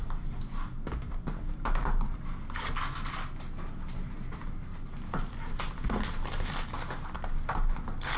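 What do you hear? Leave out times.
Cardboard hockey-card boxes and foil packs being handled and opened.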